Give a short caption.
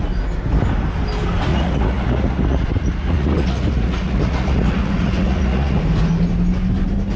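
Pickup truck driving slowly over rough, rutted landfill dirt, heard from inside the cab: a steady engine drone with frequent rattles and knocks from the body and cab over the bumps.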